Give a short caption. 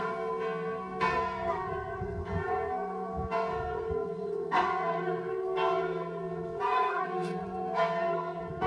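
Church bells ringing.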